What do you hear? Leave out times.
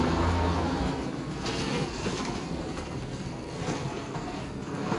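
Hard-shell suitcase wheels rolling over stone floor tiles, a steady rumble.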